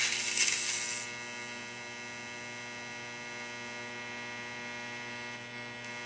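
Electric welding arc building up the worn back of a steel Hurst shifter stick: a sudden loud hiss as the arc strikes, lasting about a second, then a steady electric buzzing hum while the arc is held.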